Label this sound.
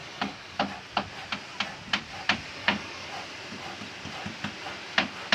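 hammer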